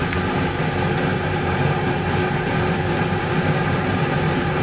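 Steady hum of a microwave oven running, with a faint held tone over it.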